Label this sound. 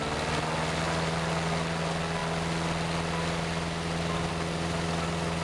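airplane engine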